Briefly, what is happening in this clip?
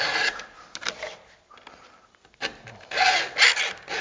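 Chainsaw chain being hand-filed with a Stihl file guide. Its round file sharpens the cutter teeth while a flat file lowers the depth gauges in the same pass. It makes a series of rasping file strokes.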